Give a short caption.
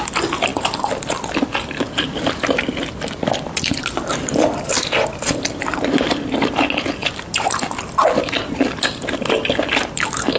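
Eating sounds: chewing lobster claw meat and Thai green papaya salad.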